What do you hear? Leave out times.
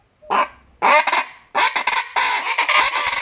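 Chachalaca calling loudly: a run of repeated raucous cries.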